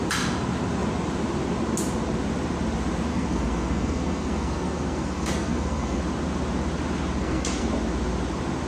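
Steady mechanical drone on the bridge of an offshore supply boat under way, from its engines and ventilation, with five short sharp clicks spaced irregularly through it, the first the loudest.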